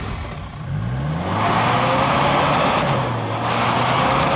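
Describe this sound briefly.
Mitsubishi Pajero engines revving hard in repeated rising and falling surges as the 4x4s climb a muddy off-road track.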